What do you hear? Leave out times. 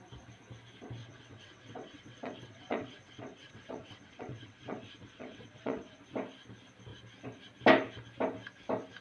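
Wooden rolling pin rolling out chapati dough on a stone board.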